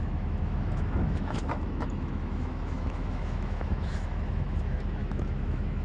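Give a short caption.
A vehicle engine idling steadily with a low, even rumble. A few short clicks and knocks sound over it.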